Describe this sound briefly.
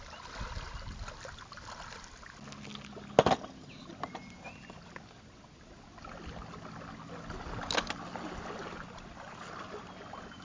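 Small waves lapping against a lake shore, with low rumbles and a few sharp clicks.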